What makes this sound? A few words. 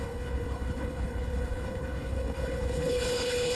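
quadcopter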